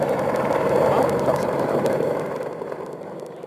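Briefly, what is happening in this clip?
AH-64 Apache twin-turboshaft attack helicopter running in flight, a steady engine and rotor noise.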